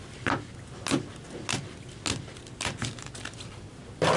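Sleeved trading cards being handled, plastic on plastic: a row of short sharp clicks about every half second, then a longer rustle near the end.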